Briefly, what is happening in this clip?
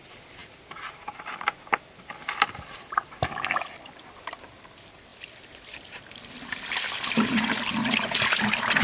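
Water trickling and splashing lightly, with scattered small knocks and a steady high-pitched hum behind it.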